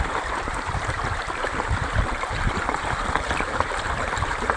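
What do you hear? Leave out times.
Water rushing and gurgling along the hull of a pedal-driven inflatable kayak under way.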